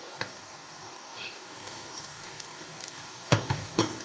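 Sliced onions sizzling gently in hot oil in a wok. A small click about half a second in, then a few sharp knocks near the end as garlic-ginger paste is added to the pan.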